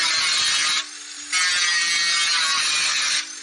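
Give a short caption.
Angle grinder with a metal cutting disc cutting through the thin, rusty sheet-steel body of an old wood stove.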